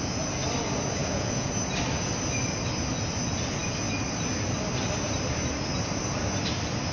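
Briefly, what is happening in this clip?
Industrial textile-finishing machinery running: a loud, steady roar with a steady high whine, and a few faint clicks.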